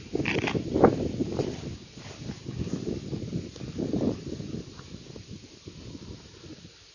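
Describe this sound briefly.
Wind gusting over the microphone in low, rumbling swells.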